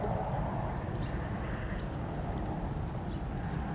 成功國小, Huxi Township - Next to the reservoir
Next to the reservoir, next the school, Birds singing
Zoom H2n MS +XY